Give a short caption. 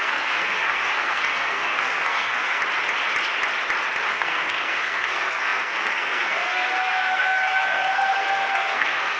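Concert audience applauding, starting abruptly and holding steady throughout, with a few brief voices rising over the clapping.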